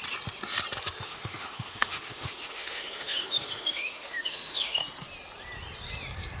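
Outdoor field ambience: scattered soft rustles and clicks, with a short burst of high bird chirps about halfway through and a low wind rumble rising near the end.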